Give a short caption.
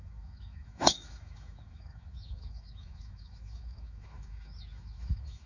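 A golf driver striking a teed ball.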